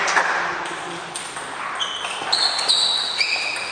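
A table tennis rally: the celluloid ball clicks off bats and table while sports shoes give high, held squeaks on the hall floor from about halfway through. The applause for the previous point dies away at the start.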